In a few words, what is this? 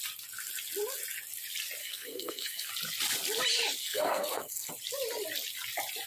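water splashing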